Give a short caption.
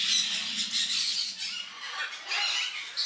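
Yellow-crested cockatoos squawking and screeching: harsh calls follow one after another, some of them with rising and falling glides.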